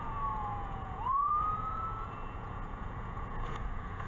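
Emergency vehicle siren wailing, its pitch falling slowly and then sweeping back up about a second in before fading, heard over the low rumble inside a car.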